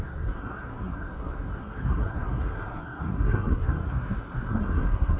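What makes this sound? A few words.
siren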